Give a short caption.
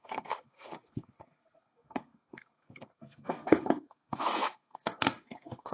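Cardboard trading-card boxes handled, stacked and slid across a table: a quick run of short rustling and scraping noises.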